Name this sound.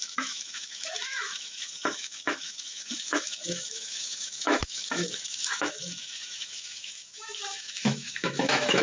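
stirring spoon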